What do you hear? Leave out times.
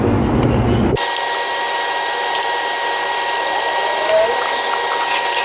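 Hands squishing and mixing sliced potatoes in gram-flour batter in a steel bowl, with a few sharp knocks.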